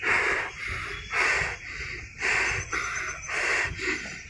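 A person breathing heavily close to the microphone: about one loud, rough breath each second.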